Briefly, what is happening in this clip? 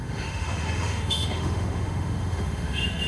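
Street traffic heard from a moving two-wheeler: a steady low rumble of engine and wind.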